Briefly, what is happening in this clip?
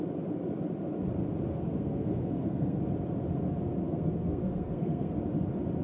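Airliner cabin noise: the steady rush of engines and airflow heard from inside the aircraft, with a few faint steady tones.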